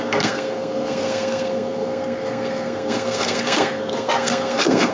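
Handling noise as a white quadcopter drone is set into the foam cutouts of a hard-shell carrying case: soft rustles and a few light clicks and knocks, the sharpest a little after four and a half seconds in, over a faint steady hum.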